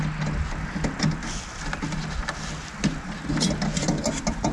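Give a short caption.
Scattered small clicks and rattles of hands handling headlamp parts: a halogen bulb, its holder and wiring connector. A low steady hum runs underneath.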